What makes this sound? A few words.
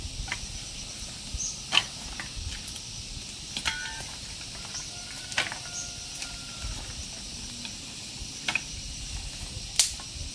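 knocks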